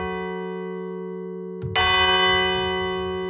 Le Touquet - Paris Plage
église Ste Jeanne d'Arc
Tintement.